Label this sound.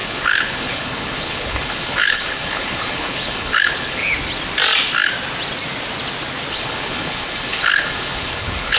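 animal call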